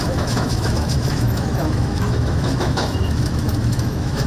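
Fried-chicken shop kitchen: crackling and clatter over a steady low hum, with one sharper knock about three seconds in.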